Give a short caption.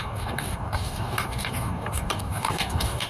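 Hands handling a hard plastic toy bubble gun: scattered clicks and taps of plastic.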